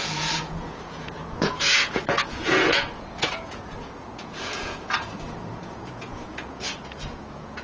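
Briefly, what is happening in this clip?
An antique Edison phonograph horn of thin sheet metal being handled: irregular knocks, clinks and scraping rubs.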